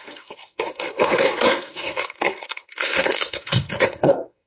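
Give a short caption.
Plastic wrapping on a box of trading cards being torn open and crinkled by hand, in rustling bursts.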